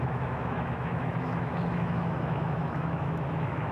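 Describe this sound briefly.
A formation of Supermarine Spitfires flying past, their V12 piston engines blending into one steady, loud drone.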